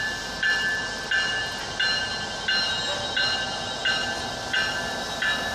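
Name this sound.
locomotive bell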